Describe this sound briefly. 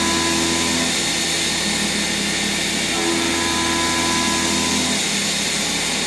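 Milling machine cutting with an end mill under flood coolant.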